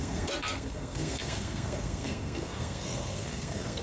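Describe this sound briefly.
Egg-and-cabbage patty and bread sizzling on a hot flat-top griddle, with a few sharp clicks and scrapes of a metal spatula against the steel plate.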